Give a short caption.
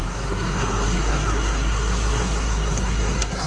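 Vehicle engine running while driving, heard from inside the cab.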